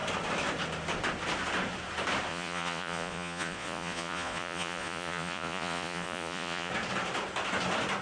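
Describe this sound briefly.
Steady rain on the roof of a small wooden shack, heard from inside as a dense, even patter of drops.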